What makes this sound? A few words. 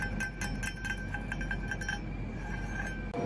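welding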